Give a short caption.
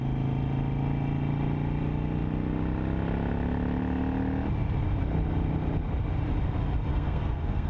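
Harley-Davidson Iron 883's air-cooled V-twin running under way at road speed, heard from the rider's seat with wind on the microphone.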